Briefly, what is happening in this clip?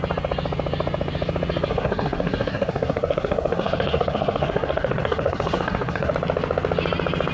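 Robinson R44 helicopter running.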